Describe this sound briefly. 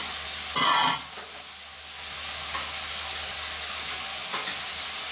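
A ladle stirring and scraping against a steel pot of chutney cooking on the stove, over a steady sizzling hiss.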